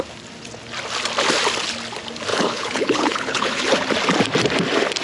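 A pike thrashing and splashing at the water's surface as it is brought into a landing net, with water sloshing; the splashing starts about half a second in and goes on in short irregular bursts.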